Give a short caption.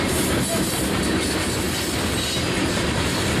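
Loaded coal gondolas of a unit coal train rolling past: a steady rumble and clatter of steel wheels on the rails.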